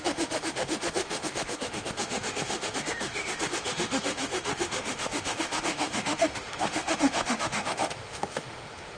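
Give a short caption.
Hand sawing through a small branch with a short pocket-saw blade, in rapid back-and-forth strokes.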